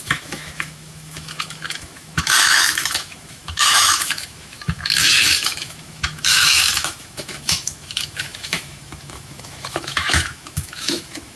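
An adhesive tape runner pulled across the back of a paper card panel in four quick strokes, each a short rasping rip a little over a second apart. It ends with a few light clicks and taps as the panel is handled and pressed down.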